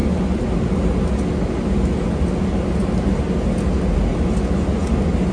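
Steady low rumble of engine and airflow noise inside a passenger airliner's cabin in flight.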